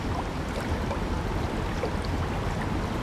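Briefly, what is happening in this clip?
Small waves lapping steadily at a rocky lakeshore, a quiet even wash with a few faint ticks scattered through it.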